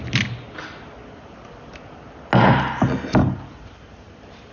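A wooden board set down over the sanding drums on a hard floor: one loud sharp wooden knock about two and a half seconds in, then two smaller knocks as it settles. Light clicks come at the start.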